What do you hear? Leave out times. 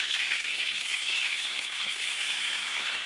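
Water dripping and splashing as soaked pieces of dried grass carp are handled and rinsed in a bamboo basket, with scattered small knocks.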